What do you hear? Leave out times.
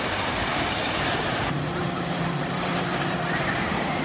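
Great Coasters International wooden roller coaster train running over its wooden track, a steady noise without breaks.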